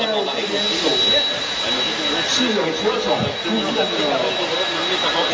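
Several racing motorcycle engines at high revs, overlapping, their pitch rising and falling as the bikes pass.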